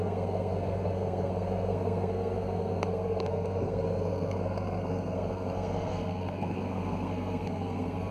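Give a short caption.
2017 Dodge Durango SRT's 6.4-litre (392) HEMI V8 idling steadily, heard right at the exhaust tip, an even, deep burble with no revs.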